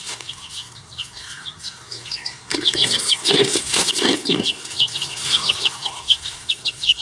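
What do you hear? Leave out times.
Days-old chicks and ducklings peeping.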